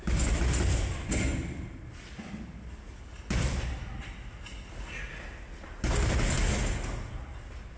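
Three heavy thuds, each dying away over a second or two, over a steady low rumble.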